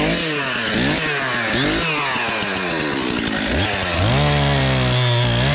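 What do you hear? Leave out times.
Stihl MS 261 two-stroke chainsaw cutting into a tree trunk, its engine pitch rising and falling again and again as the chain bites and is eased off.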